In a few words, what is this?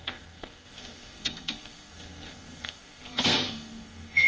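microwave oven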